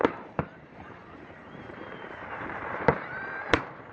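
Aerial fireworks shells bursting: two sharp bangs in the first second, then two more about three seconds in.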